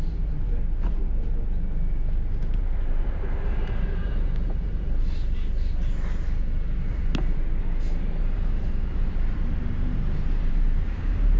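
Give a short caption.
Double-decker bus on the move, heard from inside.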